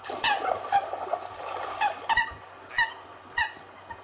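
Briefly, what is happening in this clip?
American coot calling.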